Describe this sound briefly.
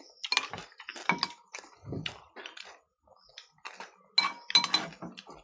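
Metal spoons clinking and scraping irregularly against glass bowls during fast eating, some clinks ringing briefly.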